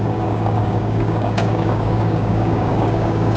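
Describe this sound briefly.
An engine idling steadily.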